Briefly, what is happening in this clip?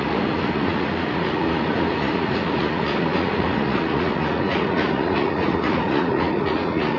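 Open freight wagons of a long train rolling past at speed: a steady rumble and clatter of steel wheels on the rails, with a faint thin whine held throughout.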